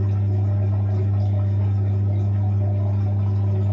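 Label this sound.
drain pump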